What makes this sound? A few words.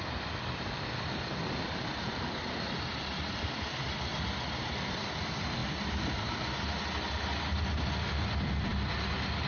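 truck engine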